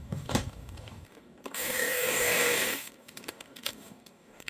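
Cordless drill-driver running for about a second and a half, driving a drywall screw into plywood, then stopping. A few light clicks and knocks follow.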